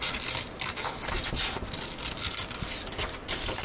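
Small craft scissors snipping through printed paper in short, irregular cuts, one louder snip about a second in.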